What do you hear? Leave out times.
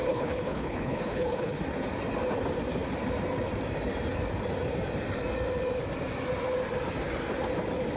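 A loaded CSX manifest freight train's tank cars and gondolas rolling past close by: a steady, loud rumble and clatter of wheels on rail joints. A steady tone runs under the rumble throughout.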